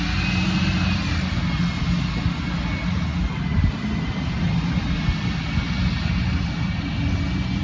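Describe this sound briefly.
Thorntons bin lorry's engine running at a distance, a steady low rumble under a thin high whine that wavers slightly in pitch.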